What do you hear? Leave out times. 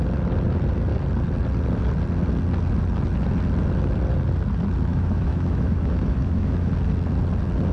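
Light aircraft in flight, heard from a camera mounted outside under the wing: the engine and propeller drone steadily at a constant pitch, mixed with the rush of airflow over the microphone.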